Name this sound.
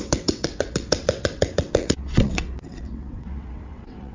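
whipped cream dispenser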